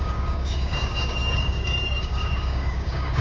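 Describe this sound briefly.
Steady low engine rumble, heard from inside a vehicle cab.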